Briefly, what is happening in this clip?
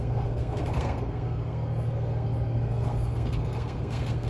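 Inside a Scania L94UA articulated bus under way: a steady low drone from the running bus.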